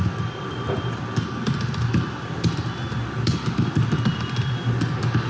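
Typing on a computer keyboard: an irregular run of key clicks as code is entered, including Shift and Enter presses.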